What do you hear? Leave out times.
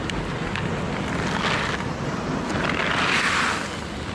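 Surf washing over a rocky shore with wind buffeting the microphone, over the scrape and clatter of gravel and shell grit tipped from a bucket onto a rock and spread by hand.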